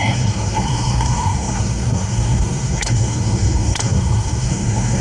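Steady high insect chirring. Over it come a few faint, thin squeaks from a baby macaque, and two sharp clicks about three and four seconds in.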